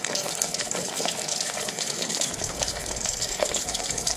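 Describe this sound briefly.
Breaded scallops deep-frying in hot vegetable oil in a fryer basket: a dense, steady crackling sizzle of bubbling oil.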